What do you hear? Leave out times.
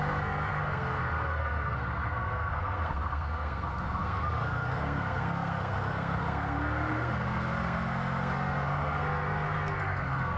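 GM 602 crate small-block V8 of a dirt-track modified at race speed, heard from inside the cockpit.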